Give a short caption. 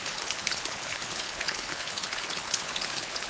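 Steady rain falling: an even hiss of rain with scattered sharp ticks of individual drops.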